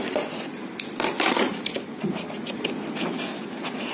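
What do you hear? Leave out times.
Old varnished painted canvas being cut and torn by hand: an irregular run of crackling, ripping and snipping noises with many sharp clicks.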